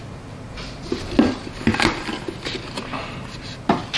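Metal measuring cup knocking against a plastic food processor bowl as flour is tipped in: a few sharp taps, the loudest about one to one and a half seconds in, and one more about three and a half seconds in.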